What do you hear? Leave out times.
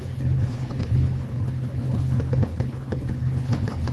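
Silicone spatula stirring and scraping food around a wok.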